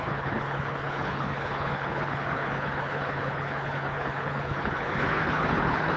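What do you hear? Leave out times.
Motorcycle running at a steady low hum with road noise.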